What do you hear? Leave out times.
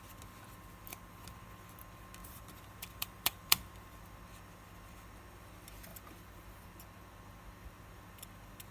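Scattered small metallic clicks and taps of tweezers and fingers handling a steel automatic wristwatch case.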